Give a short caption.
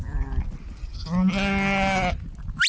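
Sheep bleating.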